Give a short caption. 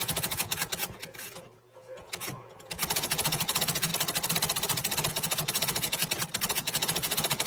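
Antique treadle sewing machine stitching faintly, doing free-motion embroidery.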